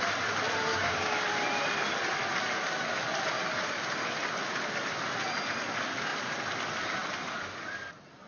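A sumo arena crowd applauding a bout's winner with dense, steady clapping and a few scattered voices. The sound stops abruptly at the very end.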